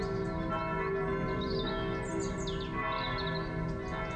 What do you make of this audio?
Soundscapes > Urban
Many bells - church - wedding
Many bells from a little church in France.